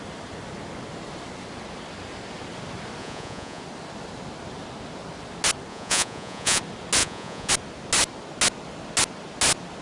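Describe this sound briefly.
Steady hiss of surf and wind.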